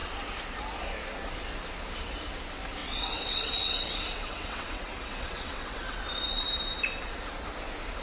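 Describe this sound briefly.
Outdoor nature ambience: scattered bird chirps and short whistles over a steady background hiss.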